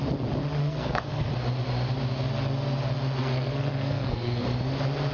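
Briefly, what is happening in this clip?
Parrot AR.Drone quadcopter's four electric motors and propellers running with a steady hum, heard right up close from the camera mounted on the drone. The pitch steps up and down slightly as the motor speed changes.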